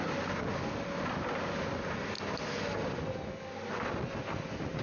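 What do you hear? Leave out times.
Blustery wind buffeting and crackling on the microphone, over the steady engine hum of tracked excavators at work.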